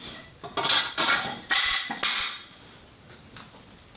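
Black metal crossbar sections of a kayak storage rack clanking against each other and the floor as they are handled and fitted end to end: a run of sharp metallic knocks and scrapes about a second in, then quieter handling.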